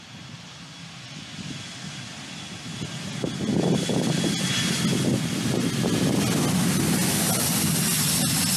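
Jet airliner's engines at takeoff power during its takeoff roll, a low rumble growing steadily louder, with a high hissing whine coming in strongly over the last couple of seconds as it draws closer.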